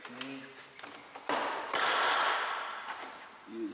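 Plastic retaining clips of a car door trim panel popping loose as the panel is pulled off the door: a sharp click about one and a half seconds in, then a much louder snap half a second later that trails off over about a second.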